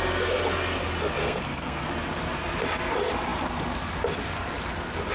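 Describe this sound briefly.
A knife knocking on a wooden cutting board as sundae is sliced, a few scattered strokes, over street noise.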